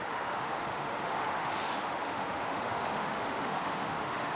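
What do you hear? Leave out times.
LiAZ-4292 city bus standing at a stop with its engine running steadily amid traffic noise.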